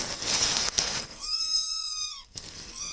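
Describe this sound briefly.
A young kitten meowing.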